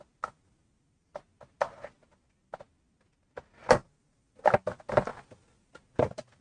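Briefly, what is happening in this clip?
Irregular clicks, taps and knocks of hands working the new pressure switch and its wires into the compressor's plastic shroud.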